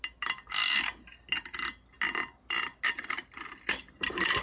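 Small metal parts being handled on a wooden workbench: washers, nuts and a threaded rod clinking and scraping against each other and against a motorcycle clutch cover. Irregular sharp clicks, with a longer scrape about a second in and a quick cluster of clinks near the end.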